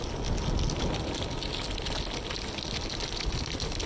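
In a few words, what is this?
ocean waves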